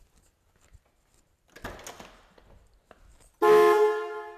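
Electric car horn on a 1972 Buick GS Stage 1 sounding one short blast about three and a half seconds in. The horn works again after its repair.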